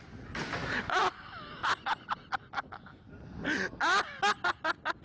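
Someone laughing hard in runs of short, quick bursts, about four a second, twice, with a breathy burst before them.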